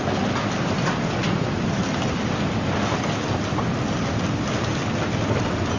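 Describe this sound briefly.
Heavy rain mixed with hail pelting down, a dense steady hiss scattered with sharp ticks of stones striking.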